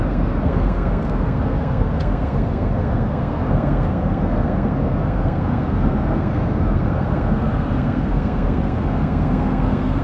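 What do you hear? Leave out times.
Steady low rumble of a large container ship and its escort tug moving past at close range.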